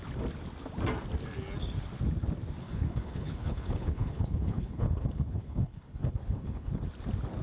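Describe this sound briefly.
Wind buffeting the microphone, a gusty low rumble that runs on unbroken.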